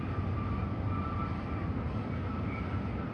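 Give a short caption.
Double-stack intermodal freight cars rolling steadily through a curve.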